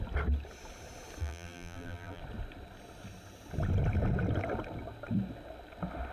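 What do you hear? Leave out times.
Underwater recording of a diver breathing through a scuba regulator: a hissing inhale.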